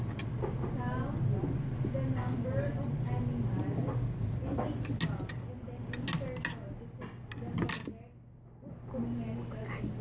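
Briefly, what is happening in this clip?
Metal fork and spoon clinking and scraping against a ceramic plate of rice and sausage, in scattered short clicks.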